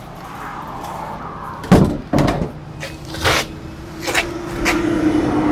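RV exterior storage compartment doors and their latches being shut and opened: a series of knocks and clacks, the loudest a slam about one and a half seconds in, with four more over the next three seconds. A steady hum builds in the second half.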